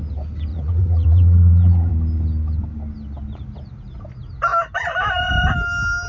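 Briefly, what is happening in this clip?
Chicks peeping in quick, repeated falling chirps while hens cluck.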